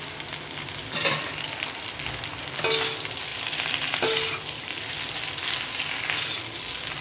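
Boiled macaroni with chicken, egg and vegetables sizzling in a hot kadai, with a steady frying hiss. A spatula scrapes and stirs through the pan in a few sharp strokes.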